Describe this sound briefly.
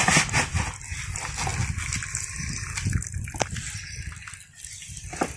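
Scattered knocks and rustling as a flat canvas delivery hose is handled at a water pump's outlet pipe, with some water sloshing. The pump's engine is not running.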